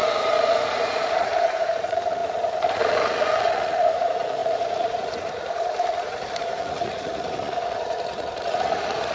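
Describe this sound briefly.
A vehicle engine running at a steady pitch.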